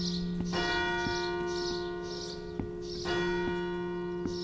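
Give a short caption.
Bells ringing in sustained tones over a steady low hum.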